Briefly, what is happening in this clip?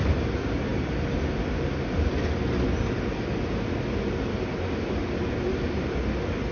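Steady low rumble of the bus running.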